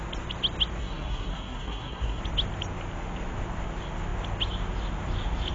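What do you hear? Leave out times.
European goldfinches calling at a seed feeder.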